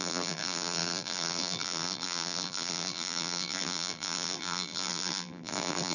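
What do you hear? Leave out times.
Wood being cut on a lathe: a turning tool scraping against spinning wood, a rough steady hiss broken by many short pauses as the cut stops and starts.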